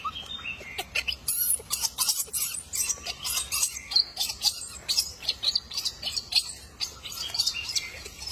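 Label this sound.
monkey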